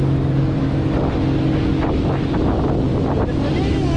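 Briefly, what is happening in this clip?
Motorboat under way at a steady cruising speed: a constant engine drone mixed with wind buffeting the microphone and water rushing past the hull.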